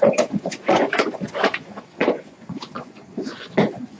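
Irregular knocks, scrapes and shuffling of students getting up from chairs and handling textbooks as they move about a classroom.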